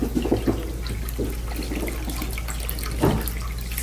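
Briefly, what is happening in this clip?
Kittens playing with a plastic ball-track scratcher toy.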